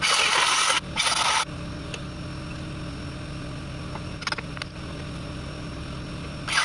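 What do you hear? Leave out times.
Portable generator engine running steadily.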